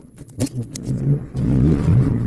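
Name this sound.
rumble and handling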